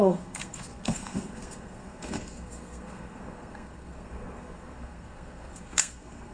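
A few light clicks and taps from handling a hot glue gun and a wooden stick over a cutting mat, with one sharper click about six seconds in, over a low steady hum.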